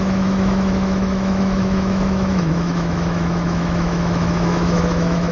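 Motorcycle engine running at a steady cruising speed under wind rush, its note stepping down slightly about two and a half seconds in.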